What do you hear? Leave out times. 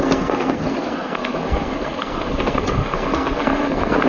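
Mountain bike rolling fast down a dirt trail: tyres on packed dirt and loose stones, with scattered knocks and rattles from the bike and wind noise on the microphone.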